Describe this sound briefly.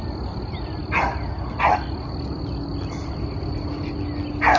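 Beagle pups barking on a rabbit's track.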